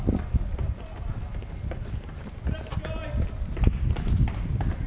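Footfalls of several people running on pavement while carrying a loaded stretcher, with irregular low thumps from the strides throughout and a brief voice-like sound about three seconds in.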